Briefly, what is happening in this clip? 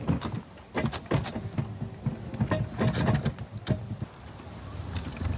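Irregular knocks and rattles from a loaded Greenworks folding wagon and the camping gear piled on it as it is pulled over brick pavers.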